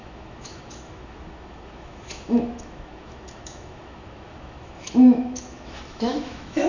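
Hair-cutting shears snipping through thick curly hair, a few short sharp snips spread out, with a louder rustle of hair being handled near the end.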